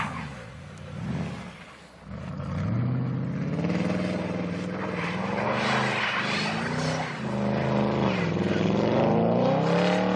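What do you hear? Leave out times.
Audi S5 engine revving up and down over and over under wheelspin as the car drifts in circles on snow.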